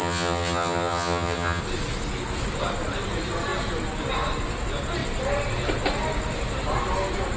At the train station platform, Train arrives at the station